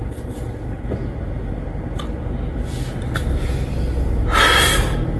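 Low steady rumble inside a car, with a man's loud breath out about four and a half seconds in.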